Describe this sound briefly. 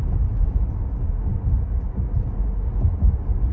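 Steady low road and tyre rumble heard inside a Tesla's cabin as it drives along a town street, with no engine note. A few short hissy bursts come and go over it.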